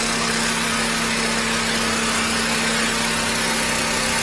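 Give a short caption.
Drain-cleaning machine running steadily at a constant speed: an even droning hum with a hiss over it.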